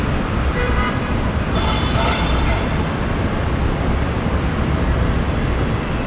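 Steady city traffic din rising from the streets below, with short car-horn toots about a half to two and a half seconds in.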